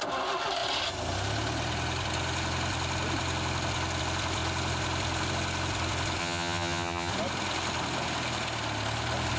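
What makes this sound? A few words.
tractor engine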